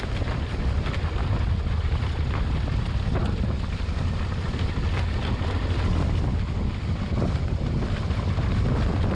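Steady wind noise on the camera microphone while riding a Honda Transalp XL600V motorcycle, its V-twin engine running underneath, with a few sharp ticks.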